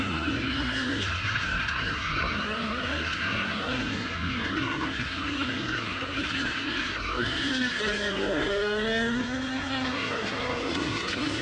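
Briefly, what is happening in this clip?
BMW E36 drift car with its engine revving up and down as it slides, and its tyres squealing on concrete.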